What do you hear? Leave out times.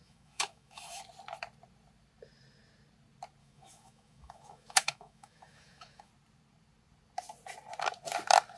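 A plastic Fuji DL-95 Super compact film camera being handled: scattered small clicks and rustling.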